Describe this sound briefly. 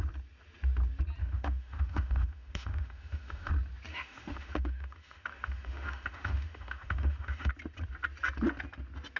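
Gusting wind buffeting the microphone outdoors, a heavy, uneven low rumble, with voices and chatter in the background.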